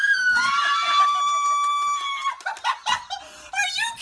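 A woman's long, high-pitched scream of excitement at happy news, held for about two and a half seconds, followed by short bursts of laughter.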